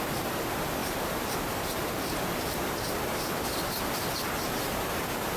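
Brush bristles stroking liquid finish onto a wooden gun stock: a run of short, soft scratchy strokes over a steady background hiss.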